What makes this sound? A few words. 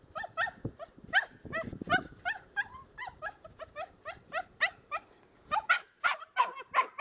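dog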